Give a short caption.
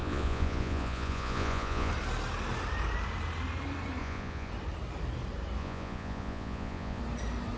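Road traffic with a heavy vehicle's engine running low and steady.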